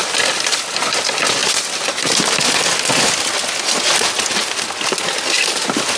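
Dry leaves and sticks rustling and crackling as they are handled and stepped on, in a quick irregular run of small crackles. The crackling grows louder about two and a half seconds in, and there is a sharp snap about halfway through.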